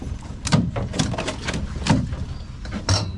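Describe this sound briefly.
Low steady rumble of a sportfishing boat's engine.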